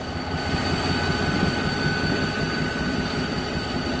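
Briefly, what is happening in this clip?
Passenger coaches and a trailing diesel locomotive rolling past at close range, wheels clattering on the rails with a thin, steady wheel squeal over the rumble. The sound is loudest as the trailing locomotive passes.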